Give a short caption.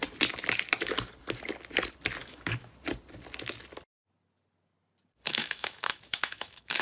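Hands kneading, folding and stretching slime.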